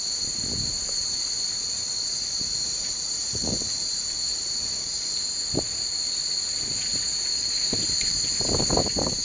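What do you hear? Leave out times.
Steady, high-pitched chorus of summer insects droning without a break.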